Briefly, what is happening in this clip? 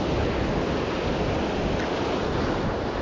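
Ocean surf breaking and washing over a rocky reef shore, a steady rush of water, with wind on the microphone.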